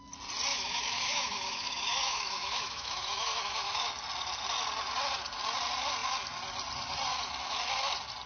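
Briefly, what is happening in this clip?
RC scale model truck's small electric motor and gearbox running as it crawls through grass, with grass blades scraping along the body. The sound cuts out briefly several times.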